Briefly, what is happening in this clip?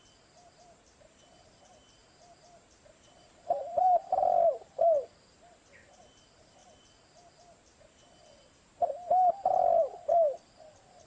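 Spotted dove (Streptopelia chinensis) cooing.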